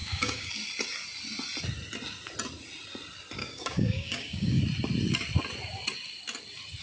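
Chopped onions frying in hot oil in an iron karahi, sizzling, while a metal spatula scrapes and clicks against the pan as they are stirred. The sizzle is strongest at the start and thins out; a low rumble comes in about halfway.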